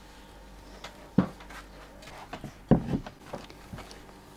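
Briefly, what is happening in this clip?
Scattered knocks and taps of dumpling-making hand work at a wooden kitchen table: dumplings laid on a woven bamboo tray, chopsticks in a bowl of filling, wrappers handled and cut on a wooden board.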